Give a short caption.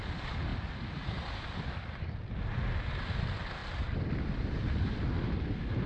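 Wind rushing over an action camera's microphone during a downhill ski run, with the hiss of skis scraping across packed snow that swells and fades with each turn.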